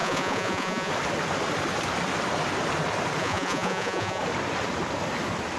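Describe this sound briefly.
Flowing river water making a steady rushing sound.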